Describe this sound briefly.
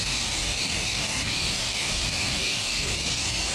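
CUT50 plasma cutter slicing through 18-gauge steel sheet: the steady, unbroken hiss of the air-plasma arc.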